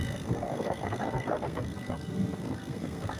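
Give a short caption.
Ride noise while travelling along a rough street: a steady low rumble with small rattles and knocks throughout.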